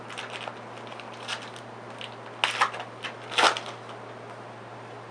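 Trading cards being slid off one another by hand as a pack is sorted: a few short papery swishes, the two loudest about two and a half and three and a half seconds in.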